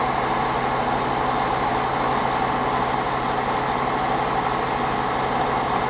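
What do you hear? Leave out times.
Engine of a truck-mounted core drilling rig running steadily.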